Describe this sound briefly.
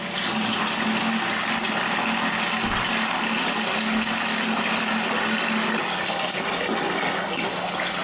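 Aquarium water siphoned through a thin tube, pouring in a steady stream into a plastic bucket as it fills. A steady low hum runs underneath.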